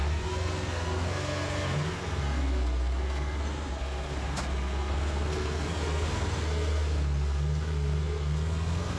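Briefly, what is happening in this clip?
Engine of a small off-road vehicle running under way, heard from inside the cabin: a steady low drone whose pitch rises and falls a few times as the throttle is worked.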